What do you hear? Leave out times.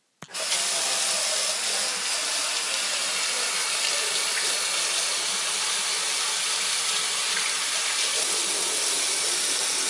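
Kitchen sink faucet running, water streaming onto hands being washed under it.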